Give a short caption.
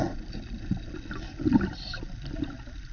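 Underwater sound of a diver cleaning a boat's hull: a steady low rumble and swish of water.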